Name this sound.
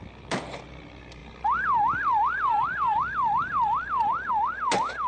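gunshot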